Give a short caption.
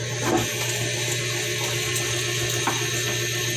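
Wooden spatula stirring a thick cream sauce in a granite-coated pot, knocking and scraping against the pot's sides with wet stirring sounds.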